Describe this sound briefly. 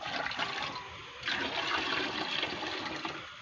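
Water scooped from a bucket with a plastic mug and poured into a plastic watering can, in several splashing pours with the odd knock of the mug, diluting a fermented organic fertiliser slurry.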